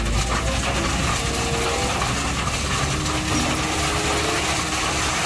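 Gravel pouring out along the side of a dump truck's body onto a heap: a dense, continuous rattle and hiss of stones over a low rumble.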